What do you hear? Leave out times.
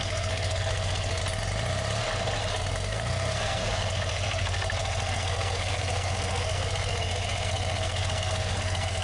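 BMW R100RS air-cooled flat-twin (boxer) engine idling steadily during carburettor adjustment.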